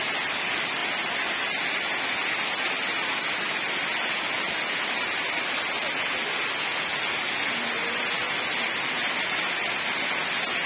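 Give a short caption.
Hailstorm: hail and heavy rain falling steadily outside, a dense, even hiss with no let-up.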